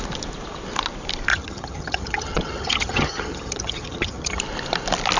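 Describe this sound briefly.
Bare hands kneading raw meat in an oily marinade in a plastic basin.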